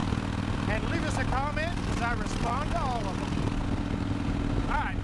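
Harley-Davidson 2005 CVO Fat Boy's V-twin engine running steadily while cruising on the road, a constant low hum under a rider's voice.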